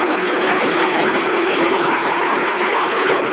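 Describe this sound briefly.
A pack of Thunder Truck race trucks running hard around a paved oval: several engines at once, loud throughout, their pitch rising and falling as the trucks come past and draw away.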